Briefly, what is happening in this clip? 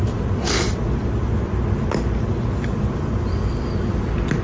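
A Sony A7R V camera body being handled.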